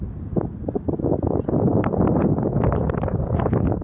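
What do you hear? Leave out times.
Strong wind buffeting the camera's microphone: a heavy low rumble that rises and falls in gusts.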